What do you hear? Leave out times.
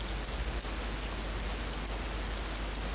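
Long-eared hedgehog chewing mealworms: irregular small crisp clicks.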